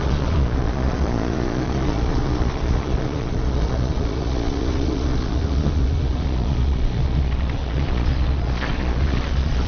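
Motorcycle engine running steadily under heavy wind buffeting on the microphone.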